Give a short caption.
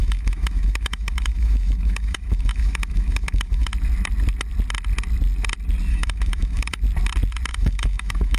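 Loud rumble and rattle from a bicycle-mounted camera jolting over cobblestones, mixed with wind buffeting on the microphone.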